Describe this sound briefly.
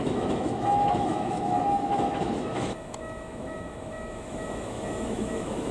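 Keikyu electric train running on the line, with a steady whine and scattered clicks.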